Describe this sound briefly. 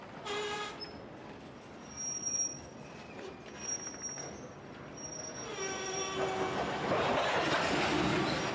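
Loaded CSX rock train of open hopper cars rolling past at track level: the steady noise of steel wheels on rail, with brief high metallic squeals now and then.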